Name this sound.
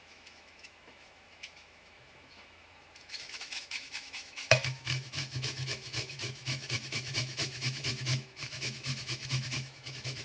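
garlic grater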